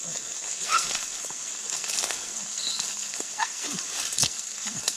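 Hunting dogs whining and yelping in short, scattered calls, with twigs and brush snapping underfoot, over a steady high hiss.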